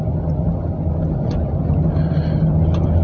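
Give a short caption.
Inside the cab of a 1999 Chevrolet Astro van on the move: the 4.3-litre V6 and road noise make a steady low drone with a constant hum.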